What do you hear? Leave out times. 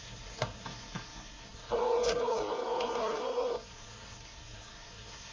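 Phone on speaker placing a call.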